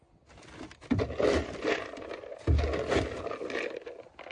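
Plastic scoop dug into a paper sack of horse feed pellets: the pellets rattle and the sack rustles, with two dull knocks about one and two and a half seconds in.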